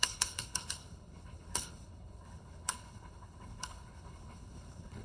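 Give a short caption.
Makeup brush rubbed over a Color Switch dry brush-cleaning sponge to wipe eyeshadow off the bristles.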